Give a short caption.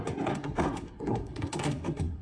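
Ratcheting torque wrench clicking in quick runs as it is swung back and forth, tightening a bolt on a spare-tire carrier mount to a set torque of 25 foot-pounds.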